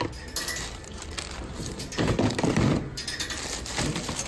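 Toiletries being dropped and set into a plastic storage bin in a wire shopping cart, knocking against the bin. There are a few sharp knocks, the loudest in a quick group about two and a half seconds in, and one more near the end.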